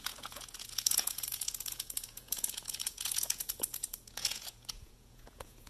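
Diamond painting canvas and its clear plastic cover film crinkling as it is handled, a dense run of small crackles for about three seconds that thins out to a few faint ones near the end.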